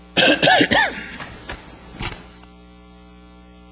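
A person's short vocal outburst, under a second long, with the pitch rising and falling, about a third of a second in. Two faint knocks follow, then a quiet room with a steady electrical hum.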